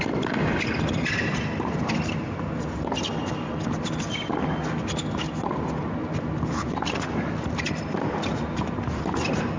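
Tennis rally on an indoor hard court: racket strikes on the ball in a steady back-and-forth, roughly one hit a second, about ten in all. Between the hits come the players' shoes squeaking on the court surface.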